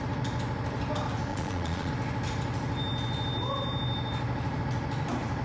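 A steady low machine hum with scattered clicks and knocks from tools and wheel work during a tire change, and a thin high tone for about a second and a half just past the middle.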